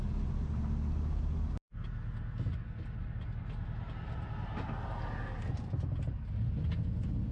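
Steady low engine and road noise inside a van's cabin while driving, with a few faint clicks midway. The sound cuts out completely for a moment about one and a half seconds in.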